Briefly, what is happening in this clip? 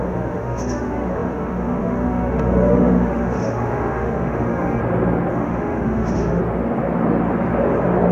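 Military helicopter flying, a steady drone of rotor and engine, with a few short high chirps scattered through it.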